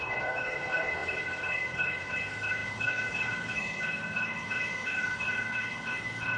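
Railroad crossing warning bell ringing on and on, about two strikes a second, while the crossing gates go up after the train has passed. A low rumble of road vehicles starting across comes in about half a second in.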